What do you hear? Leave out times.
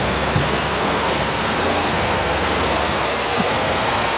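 Steady rushing of a swollen, flooding river running fast past its eroding bank. A tracked excavator's engine runs faintly underneath.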